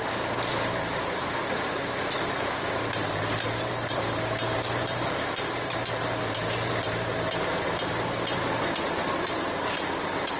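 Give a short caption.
Liebherr 926 crawler excavator's diesel engine running under load as it digs and swings a bucket of earth, with heavy diesel machinery humming steadily.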